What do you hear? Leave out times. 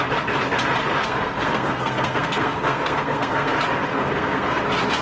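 Roller coaster train running along its track: a loud, steady rattle and rumble with dense clicking from the wheels and a steady whine.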